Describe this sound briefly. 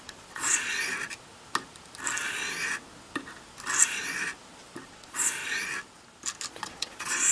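Carbon-steel pocket knife blade being drawn across the medium stone of a Smith's Tri-Hone wetted with honing solution.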